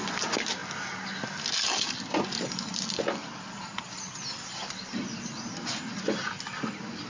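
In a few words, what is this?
ambience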